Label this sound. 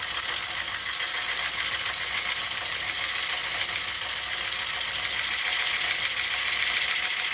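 wood lathe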